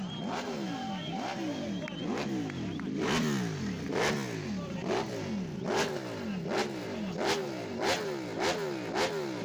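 Ducati superbike engine revved over and over in short throttle blips, each rev climbing and dropping back, a little more than one a second. From about a third of the way in, each blip ends in a sharp crack.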